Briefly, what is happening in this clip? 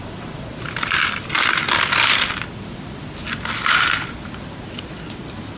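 Handling noise.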